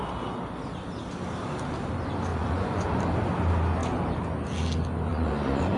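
A motor vehicle's engine passing close by, its noise and low hum swelling steadily louder. A few faint clicks come over it.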